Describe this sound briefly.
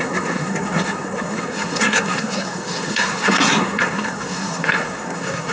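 Scattered clinks and scrapes of a spanner on a tight, seized threaded fitting on top of a steel fuel tank.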